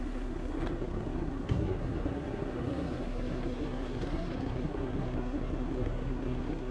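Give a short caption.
Car engine idling steadily as the car creeps slowly forward at walking pace, with a couple of faint clicks early in the stretch.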